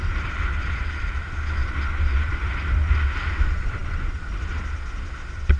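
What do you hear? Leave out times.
Wind rumbling on a GoPro's microphone while skiing downhill, with skis hissing over the snow.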